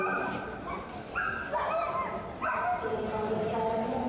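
A dog gives four short, high-pitched whining yips in quick succession over the first three seconds.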